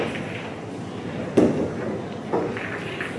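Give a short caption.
Sharp clicks of pool balls echoing in a large hall: a cue tip striking the cue ball and balls knocking together.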